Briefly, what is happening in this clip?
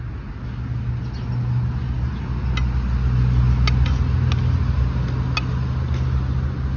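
A motor vehicle's engine passing.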